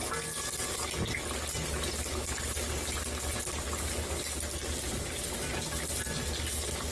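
Hot oil sizzling and crackling around an empanada shallow-frying in a pot, a steady hiss dotted with many small pops.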